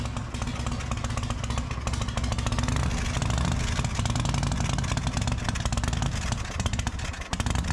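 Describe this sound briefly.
Knucklehead V-twin engine in a Harley-Davidson FXR running through its chrome exhaust pipes.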